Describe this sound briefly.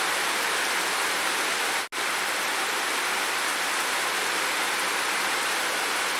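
Heavy rain falling steadily, with water pouring off a roof edge.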